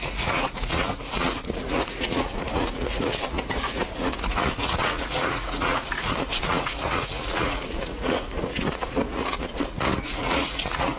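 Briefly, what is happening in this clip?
Close-miked crunching of freezer frost being bitten and chewed, a dense run of crisp crackles and crunches, with a metal scraper scraping loose frost in the freezer.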